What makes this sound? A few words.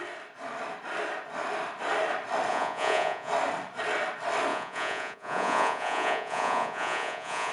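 hand file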